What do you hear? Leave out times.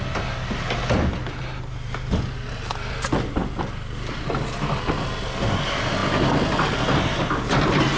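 Scattered knocks and clatter of discarded junk being picked up and moved.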